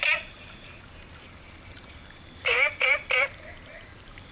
Green House Hostel, Puli Township - Ecological pool
Ecological pool, Frog chirping